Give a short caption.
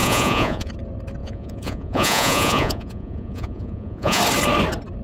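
A 10-inch, 40-tooth table saw blade cuts aluminum bar stock, one slice after another, without coolant.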